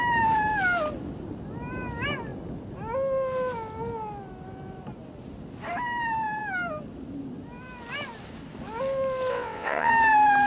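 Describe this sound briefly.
A chorus of wolf howls: repeated short cries that slide down in pitch, several overlapping.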